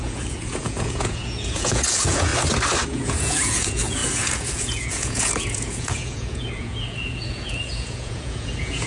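Rustling and rubbing as the phone and hands brush over the felt surface of a portable jigsaw puzzle board, heaviest about one and a half to two and a half seconds in, with one sharp click about five and a half seconds in. Faint short high chirps sound over a low steady hum in the second half.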